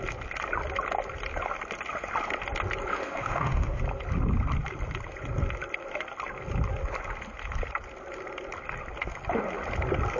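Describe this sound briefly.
Muffled water sloshing and gurgling, heard underwater through a GoPro's waterproof housing.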